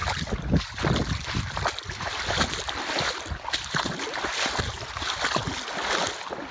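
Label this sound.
footsteps in water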